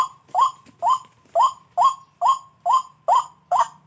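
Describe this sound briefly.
White-breasted waterhen calling monotonously.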